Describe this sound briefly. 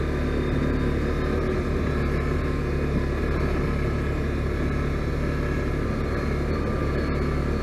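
Can-Am Outlander 570 ATV's V-twin engine running steadily under way.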